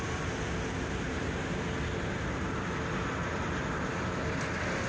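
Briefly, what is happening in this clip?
Rubber-tyred Montreal metro train pulling out of the station.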